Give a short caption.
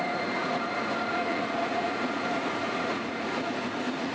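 SNCF electric locomotive and its Corail passenger coaches passing close by at speed.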